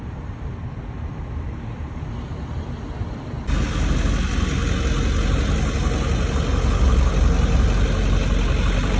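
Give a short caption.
Street traffic.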